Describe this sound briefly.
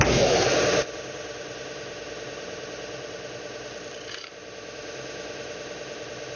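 Jet combination belt and disc sander running with wood pressed against its 9-inch sanding disc: a steady motor hum with a pitched drone under the rub of the abrasive on the wood.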